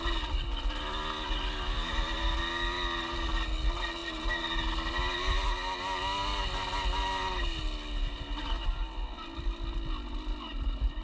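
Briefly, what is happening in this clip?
Enduro dirt bike engine under way on a trail, its pitch rising and falling as the rider opens and closes the throttle, with wind buffeting the helmet-camera microphone.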